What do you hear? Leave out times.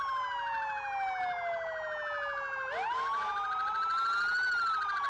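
Several emergency-vehicle sirens sounding together from the police vehicles and fire engines leading the parade.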